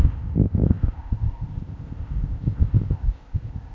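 Wind buffeting the camera microphone: an irregular low rumble that swells and dips, with a faint thin tone in the distance twice.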